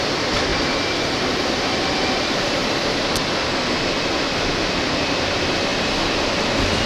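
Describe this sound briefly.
Steady rushing noise inside an R160 subway car as the train gets under way after the doors close.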